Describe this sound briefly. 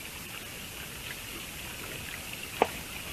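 Wild boar rooting and foraging in the forest litter.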